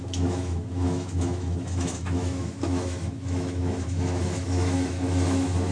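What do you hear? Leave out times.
Aerial tram cabin running along its cable, heard from inside the cabin: a steady low hum, with a couple of faint clicks.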